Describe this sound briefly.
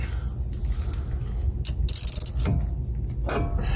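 Hand ratchet clicking in quick runs as it turns a socket on the inner CV axle flange bolts, loosening them.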